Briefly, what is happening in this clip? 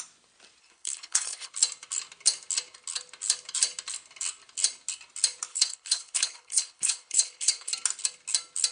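Quarter-inch drive ratchet clicking rapidly as head bolts are run down into a Harley shovelhead's cylinder head. It comes in two long spells with a short pause between them.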